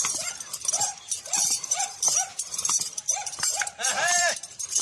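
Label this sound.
dog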